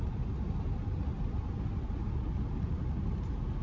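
Steady low rumble of road and engine noise inside the cabin of a car under way.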